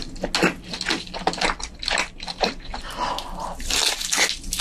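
A person biting and chewing soft cooked crayfish meat: an irregular run of short mouth smacks and clicks.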